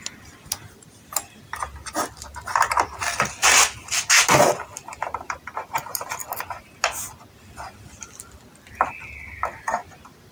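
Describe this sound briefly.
Hands working cables and plastic parts inside a photocopier: scattered clicks, taps and scraping.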